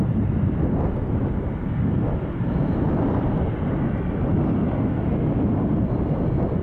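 Steady low rumble of airliner jet engines at taxi power, heard from across the airfield, with no sharp events.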